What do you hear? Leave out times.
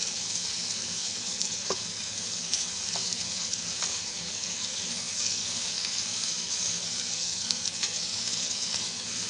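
Broccoli and rice sizzling in a hot frying pan as they are stir-fried with a spatula: a steady frying hiss with occasional sharp clicks.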